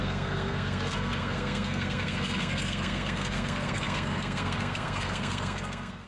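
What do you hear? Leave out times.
Kioti NS6010 tractor's diesel engine running steadily.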